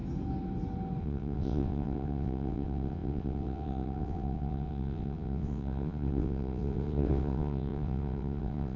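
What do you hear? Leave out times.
Running noise of a rail vehicle heard from on board: a continuous rumble of wheels on track with a low steady hum.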